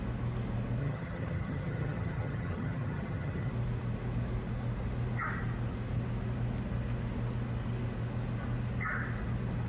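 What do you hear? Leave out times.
Steady low machine hum in an aquarium viewing hall, broken by six short high-pitched sounds spaced irregularly through it.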